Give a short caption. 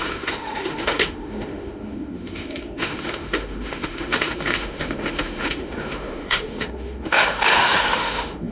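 Handling noises: scattered clicks and short rustling spells of paper and tape being worked by hand.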